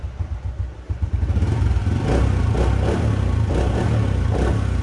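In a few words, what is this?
motorcycle engine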